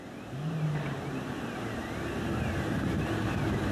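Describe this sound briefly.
Low rumble of an approaching steam locomotive, LMS Royal Scot class 46115 running light engine, growing steadily louder, with wind on the microphone.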